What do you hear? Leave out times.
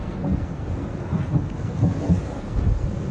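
Wind buffeting the microphone over sea water splashing against a kayak's hull as it is paddled through choppy water, with surf behind.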